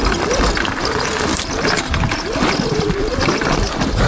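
Sur-Ron electric dirt bike's motor whining, its pitch rising and falling with the throttle, amid knocks and rattles of the bike over rough ground, with a cluster of sharper, louder knocks near the end.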